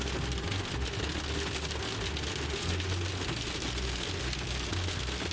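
Hail and rain pelting a car's roof and windshield, a dense steady patter heard from inside the cabin, with the car's low rumble underneath.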